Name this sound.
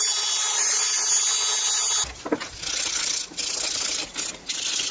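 rotary tool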